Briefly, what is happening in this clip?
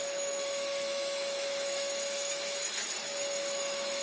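Vacuum cleaner running with a steady whine, its metal wand sucking dirt and dust out of a refrigerator's drip tray and the compartment around the compressor. The whine dips briefly a few times.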